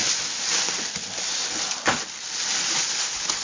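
Packaging rustling and crinkling as a statue piece is unwrapped by hand, with one sharp click a little over one and a half seconds in.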